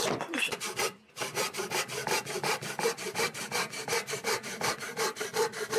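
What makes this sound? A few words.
hand tool on wood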